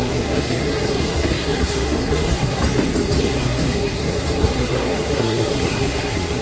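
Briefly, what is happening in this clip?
Intermodal freight cars loaded with containers and trailers rolling steadily past: a continuous rumble of steel wheels on rail.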